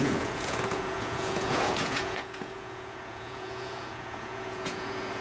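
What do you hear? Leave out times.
Rustling and rasping of a grow tent's zippered reflective fabric flap being handled, in irregular scrapes, over the steady hum of a small electric fan running inside the tent.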